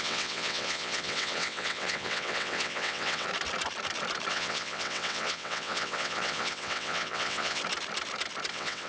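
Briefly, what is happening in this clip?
Old single-cylinder hit-and-miss stationary engine running after just catching, a fast, even mechanical clatter.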